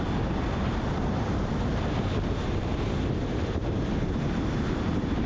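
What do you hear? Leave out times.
Loud, steady wind rush on the microphone over the engine and road noise of a KTM 790 Duke motorcycle cruising at highway speed, with a faint high whistle through much of it.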